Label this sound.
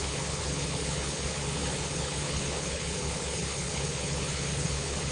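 turboprop engine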